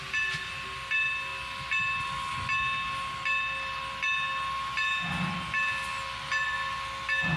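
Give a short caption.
Two steam locomotives, Norfolk & Western J-class 4-8-4 No. 611 and Baldwin 4-8-0 No. 475, double-heading a train past and working hard: their exhaust chuffs come in a steady beat that grows quicker later on, over a steady high steam hiss. In the last part the coach wheels click over the rail joints.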